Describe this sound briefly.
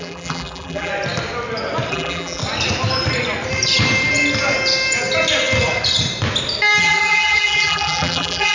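Basketball game in a large gym: a ball bouncing on the hardwood court amid players' and spectators' voices echoing in the hall.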